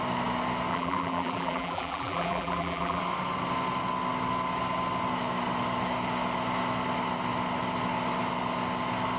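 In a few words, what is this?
buffing wheel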